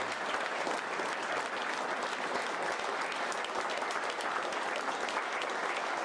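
Sustained applause from a large hall audience, many people clapping steadily.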